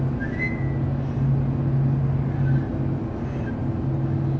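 A steady low mechanical hum that swells and eases, with a brief faint high squeak-like tone about half a second in.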